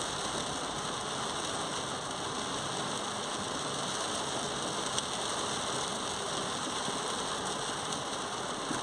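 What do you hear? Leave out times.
Heavy rain falling on a car's roof and windshield, heard from inside the car as a steady, even hiss.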